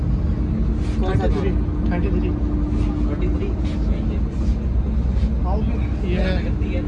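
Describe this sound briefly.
Steady low hum of a coach bus idling inside the passenger cabin, with indistinct chatter from people on board.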